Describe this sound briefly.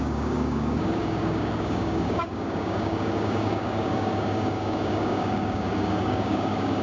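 Loaded heavy diesel trucks climbing a hill slowly in low gear, engines running steadily under heavy load, with a truck horn sounding.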